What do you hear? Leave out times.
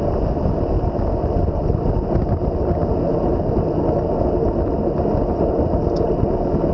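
Steady, loud rush of wind on the microphone of a camera carried on a moving bicycle, with a few faint clicks scattered through.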